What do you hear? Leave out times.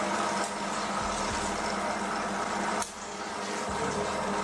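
Hydradermabrasion facial machine's suction pump running steadily, drawing serum and water through the dermabrasion pen's tip with a wet sucking hiss.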